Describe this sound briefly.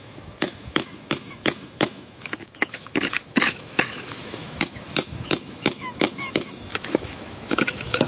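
Sharp ringing clicks of a hard tool striking stone, in five bursts of about five to ten quick taps, as stony soil is chipped away from a buried crystal.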